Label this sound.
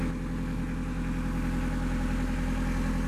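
excavator engine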